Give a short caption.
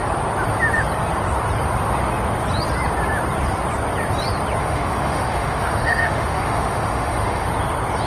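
Outdoor background of scattered short, high bird chirps, each a quick falling note, over a steady low rumble, with a thin, constant high insect drone.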